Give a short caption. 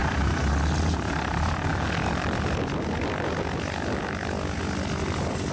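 North American AT-6D trainers' nine-cylinder Pratt & Whitney R-1340 radial engines running at taxi power, a steady, loud low rumble.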